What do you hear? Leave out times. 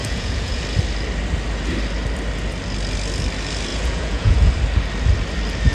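John Deere 318 garden tractor running at a distance with its front snowblower throwing snow: a steady engine drone with a faint whine on top.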